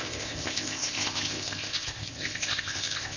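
Water backed up in a clogged bathroom sink pouring steadily out of a loosened plastic P-trap and splashing into a plastic tub below; the basin above is draining through the opened trap under the head of standing water.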